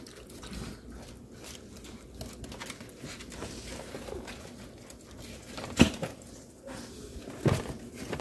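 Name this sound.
puppies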